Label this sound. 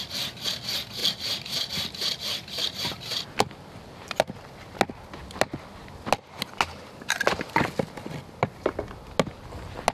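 saw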